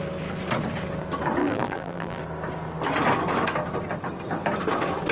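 Hydraulic excavator's diesel engine running with a steady hum. It gets louder about halfway through, and a fast clicking rattle starts near the end.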